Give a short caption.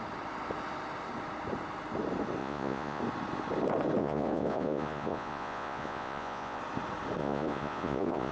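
Shuttlelift 5540 carry deck crane's engine running steadily while the hydraulic boom is raised and retracted.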